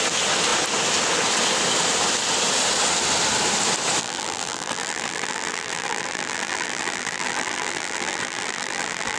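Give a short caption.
Heavy rain mixed with hail pouring down onto asphalt, grass and a concrete wall, a steady dense hiss.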